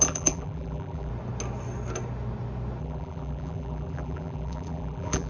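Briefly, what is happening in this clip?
Steel transmission gears and parts of a Ford Ranger M5R1 five-speed gearbox clinking as they are handled and settled on the shafts. There is a high metallic ring.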